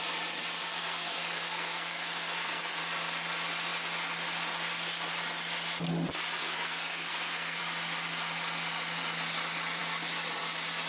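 Hand-held plasma cutter torch cutting diamond plate: a steady hiss of the arc and air jet with a low, even hum underneath, briefly breaking off a little past halfway and then running on.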